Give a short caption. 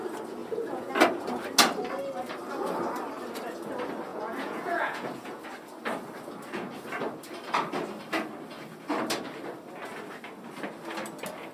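Irregular footsteps and sharp knocks on a submarine's metal deck and fittings, with low murmured voices underneath.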